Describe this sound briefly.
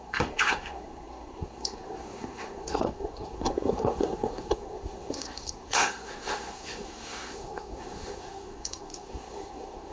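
Irregular small clicks, taps and rattles of hands handling small metal and plastic hardware: screws, a screwdriver and the display mount during assembly, with a few sharper knocks among them.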